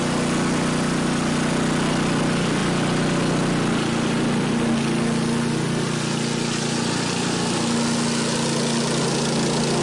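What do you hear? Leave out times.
Engine of a tracked remote-controlled brush mower running steadily while it mows through tall weeds and brush.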